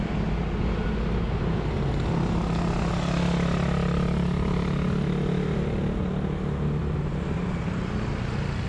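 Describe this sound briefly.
Road traffic.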